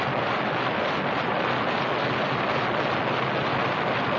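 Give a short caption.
Steady rush of wind over the microphone of a camera mounted on a car's roof, mixed with tyre and road noise from the car driving along.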